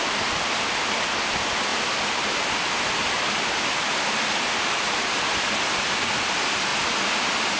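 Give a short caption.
Steady, even rushing hiss of a woodland waterfall and stream.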